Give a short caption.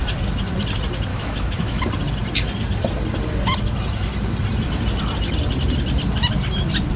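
Wildlife ambience.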